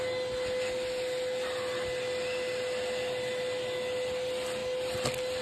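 Vacuum cleaner running steadily, a single high motor whine over the rush of air, as its hose nozzle works over a sofa's fabric seat. One short click near the end.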